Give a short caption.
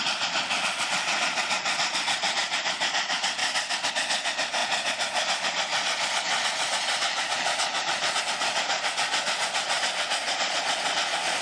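Two narrow-gauge Mikado steam locomotives, a K-37 leading a K-36, working hard upgrade as the train passes: a steady mix of exhaust and steam hiss with the running of the train on the rails.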